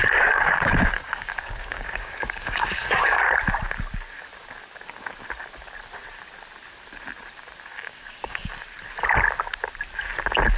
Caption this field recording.
Recording made with a contact microphone under the stones of the beach